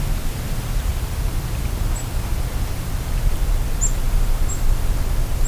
Three Pines Rd., Bear Lake, MI, USA - First Snow of Winter 2015-16
A very still Saturday afternoon. The season's first snow is lightly falling. Vehicle passes on the road beyond the house. Gentle water sounds against the north shore of Bear Lake. As heard from the top of steps leading down to water's edge. Stereo mic (Audio-Technica, AT-822), recorded via Sony MD (MZ-NF810).